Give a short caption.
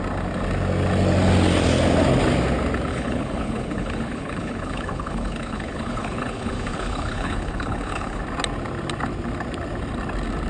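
A car passes.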